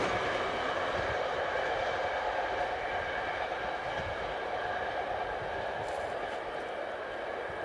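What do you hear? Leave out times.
Passenger train running on the track.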